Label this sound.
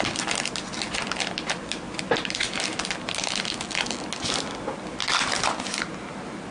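foil wrapper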